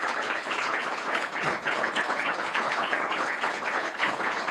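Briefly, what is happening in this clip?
An audience applauding: a dense, steady round of clapping that starts suddenly and goes on without a break.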